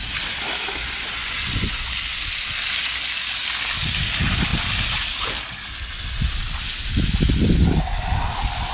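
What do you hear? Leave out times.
Water spraying from a hose onto a muddy four-wheeler at a wash bay, a steady hiss.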